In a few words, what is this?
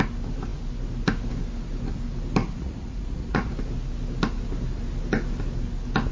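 clicks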